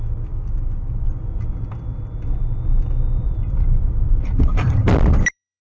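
Car cabin noise picked up by a dashcam microphone: a steady low road and engine rumble that grows louder as the car gathers speed, then a loud sudden burst of noise about five seconds in that cuts off abruptly.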